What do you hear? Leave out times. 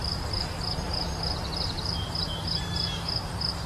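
Crickets chirping steadily in an even, high-pitched rhythm.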